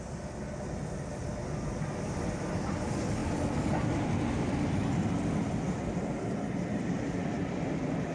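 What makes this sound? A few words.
train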